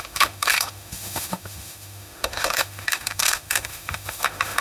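Small precision screwdriver undoing screws from a plastic heater casing: a run of light clicks and ticks as the driver tip seats and turns, a few at first, then after a short pause a quicker run.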